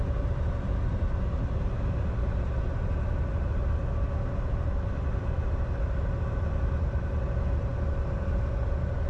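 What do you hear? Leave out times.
Volvo semi-truck on the road: a steady, unbroken drone of engine and tyre noise, heavy in the low end, with a constant mid-pitched whine over it.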